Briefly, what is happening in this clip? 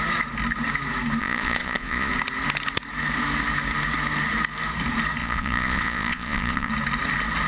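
Modified production speedway car's engine running hard during a race, heard from inside the cockpit: loud and steady, its pitch wavering slightly up and down, with wind noise over it.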